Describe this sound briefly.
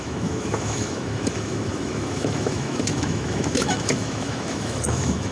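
A few sharp metallic clicks and a clunk.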